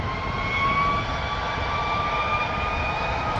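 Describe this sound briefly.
An Airbus A330-343's two Rolls-Royce Trent 772B-60 turbofans spooling up to takeoff thrust.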